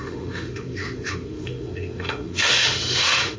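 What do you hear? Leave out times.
Glass tumblers and a plate being set down and shifted on a wooden counter.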